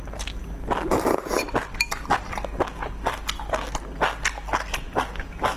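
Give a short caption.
Close-miked slurping and chewing of noodles in spicy broth: a dense run of wet clicks and smacks.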